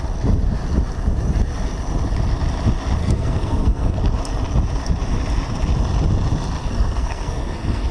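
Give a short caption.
Wind buffeting the action camera's microphone as a mountain bike rolls fast down a dirt trail, its tyres crunching over the dirt and gravel.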